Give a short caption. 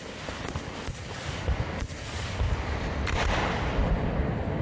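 Aerial fireworks display.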